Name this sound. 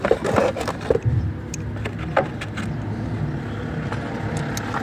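metal tools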